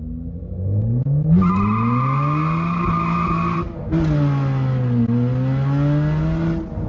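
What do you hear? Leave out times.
Car engine pulling hard at full throttle, heard from inside the cabin: the engine's pitch climbs, drops at each upshift and climbs again.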